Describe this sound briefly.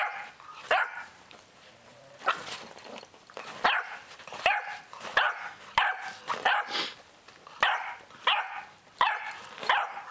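Puppies barking and yipping in quick, short calls as they squabble over a milk bone.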